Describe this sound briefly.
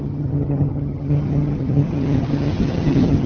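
Heavy rain pouring down in a steady hiss.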